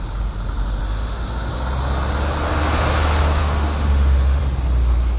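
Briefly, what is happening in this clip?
Road traffic crossing a level crossing: trucks, including heavy dump trucks, motorcycles and cars driving past with engine and tyre noise.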